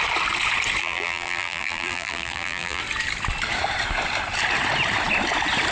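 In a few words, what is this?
water splashing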